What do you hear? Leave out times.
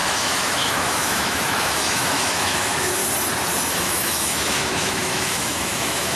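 Container wagons of a freight train rolling past, a steady continuous noise of steel wheels on the rails.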